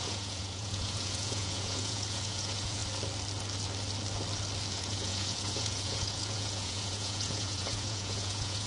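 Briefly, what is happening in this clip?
Sliced onions sizzling as they fry in hot oil in a pan, stirred with a spatula.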